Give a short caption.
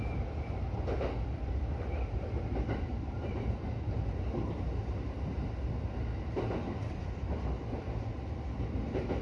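E231-series electric commuter train heard from inside the driver's cab, wheels clattering over points and rail joints.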